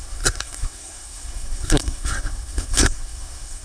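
Sharp knocks and clicks on the open canoe that carries the camera, about seven in four seconds, the loudest about two and three seconds in, over a low steady rumble.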